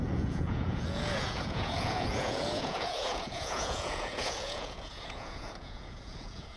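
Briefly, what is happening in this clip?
Brushless electric Traxxas RC truck driving and sliding on desert dirt, its motor whine rising and falling again and again with the throttle, over a rumble of wind on the microphone.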